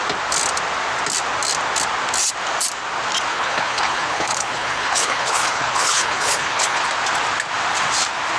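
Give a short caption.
Scattered short metallic clicks and clatters of a 10 mm socket wrench and hands working loose the taillight bolts inside a car's rear hatch, over a steady hiss.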